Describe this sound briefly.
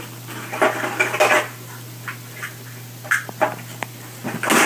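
Large plastic toy building blocks knocking and clattering together, with a clear plastic bag rustling, as babies handle them; a few separate clacks.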